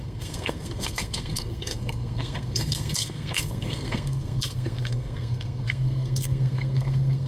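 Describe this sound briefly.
A person chewing a mouthful of cheeseburger with lips closed: wet mouth clicks and smacks come irregularly.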